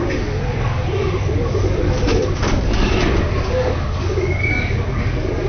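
Domestic pigeons cooing, a run of low warbling coos one after another, with a few sharp clicks about two and a half seconds in.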